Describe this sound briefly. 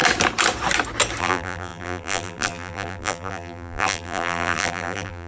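Clear plastic blister packaging crackling and clicking as it is cut with scissors and pulled apart.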